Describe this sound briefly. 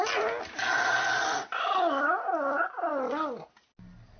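Pomeranian growling and whining.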